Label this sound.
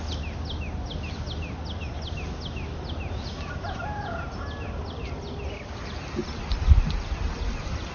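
chirping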